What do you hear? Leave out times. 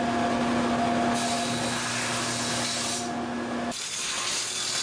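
Belt sander running with a steel bascinet skull pressed against the moving abrasive belt, a steady grinding hiss over the motor's hum.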